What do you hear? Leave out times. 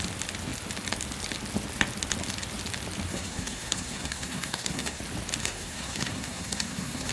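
Steady rain falling, with a wood fire in a fireplace crackling and popping in sharp, irregular snaps throughout.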